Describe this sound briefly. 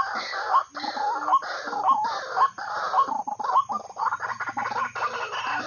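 White-breasted waterhens calling.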